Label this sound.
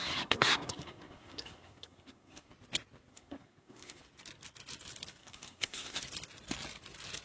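plastic film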